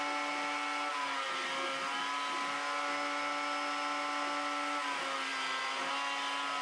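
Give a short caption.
Router motor on a homemade CNC machine running with a steady whine as its bit routes pockets into a wooden guitar body blank.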